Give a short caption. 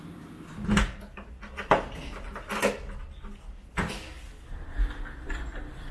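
A cabin door is shut and locked with a key.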